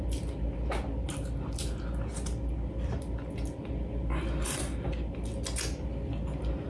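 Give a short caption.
A person chewing mouthfuls of fufu with egusi soup, close to the microphone: irregular short mouth clicks while eating, over a steady low hum.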